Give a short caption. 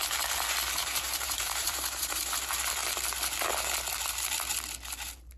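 Dry debris of rice, crushed cereal flakes and jelly beans pouring and being shaken out of a robot vacuum's plastic dustbin onto a paper plate, a dense rattling patter of small grains. It comes in three bouts.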